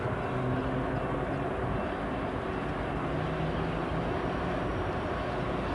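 Diesel-electric freight locomotives approaching with their engines running, a steady low drone with a few held low tones over the rumble.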